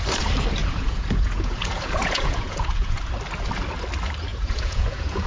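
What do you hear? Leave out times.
Water lapping around a fishing kayak's hull, over a steady low wind rumble. Scattered small clicks and knocks run through it.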